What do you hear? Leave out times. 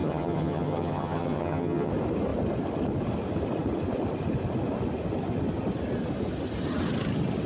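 Steady wind rush on the microphone and rolling road rumble from riding along a paved road.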